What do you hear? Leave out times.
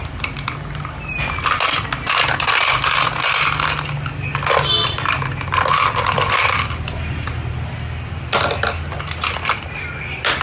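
Irregular plastic clicks, knocks and rattles from a small plastic toy gumball machine being handled and turned over, its foil-wrapped candy balls shifting inside.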